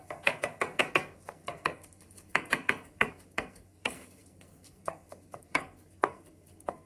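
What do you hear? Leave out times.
Kitchen knife chopping soft roasted aubergine flesh on a wooden cutting board.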